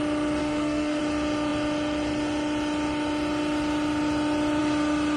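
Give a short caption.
Hydraulic power unit of a used-clothes baler running with a steady hum.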